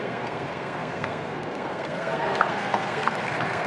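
Ballpark crowd applauding an out, a steady haze of clapping and crowd noise that swells slightly past the halfway point.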